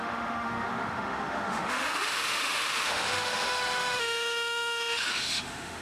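Street traffic with a vehicle passing close by, and a car horn sounding one steady honk of about a second around four seconds in.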